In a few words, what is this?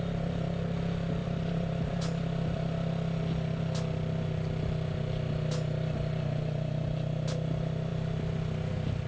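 motorcycle engine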